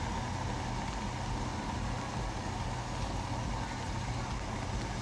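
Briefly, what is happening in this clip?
Lit gas stove burner running.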